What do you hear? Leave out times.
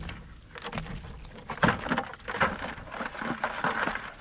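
Wire crab pot being shaken and tipped to empty out blue crabs: a dense crackling clatter of crabs and mesh, with water dripping and spattering off the trap.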